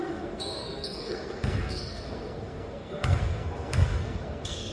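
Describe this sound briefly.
A basketball bouncing on a hardwood gym floor in irregular thuds.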